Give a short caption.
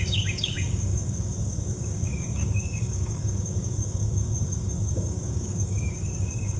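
Steady high-pitched insect trill.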